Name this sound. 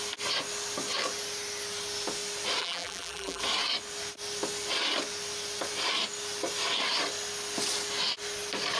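paint scraper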